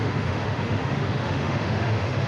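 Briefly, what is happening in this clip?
Loaded open freight wagons rolling past on the rails.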